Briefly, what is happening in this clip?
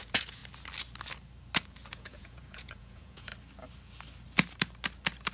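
Handling of fidget toys on a sheet of paper: scattered light clicks, taps and knocks with paper rustling as toys are picked up and set down.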